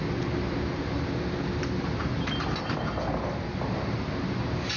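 Steady loud rumble of a 2000 HP SCR drilling rig's floor machinery running, with a sharp metallic clank about four and a half seconds in.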